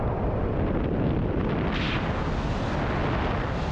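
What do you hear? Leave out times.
Wind buffeting a skydiver's camera microphone during a parachute canopy descent and landing.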